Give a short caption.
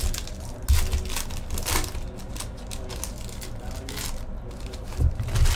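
Foil wrappers of 2015 Panini Contenders Draft Picks card packs crinkling and tearing as they are ripped open one after another, in repeated short bursts. Soft low thumps come in between.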